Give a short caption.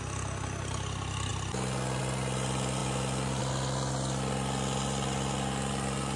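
John Deere tractor's diesel engine running steadily while the tractor drives along.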